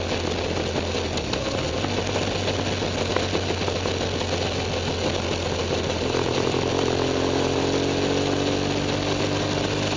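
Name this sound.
motorcycle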